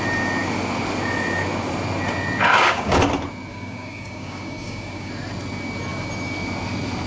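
Tram door-closing warning: three short beeps at one pitch about a second apart, then the sliding doors shut with a short, loud, two-part rush of noise just after the third beep. Afterwards the tram's background hum is quieter and slowly grows louder.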